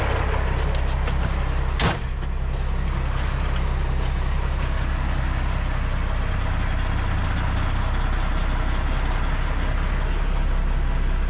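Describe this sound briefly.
Kenworth truck's diesel engine running at low speed with a steady low drone as the truck creeps forward a short way.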